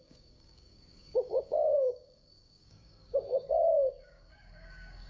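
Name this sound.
dove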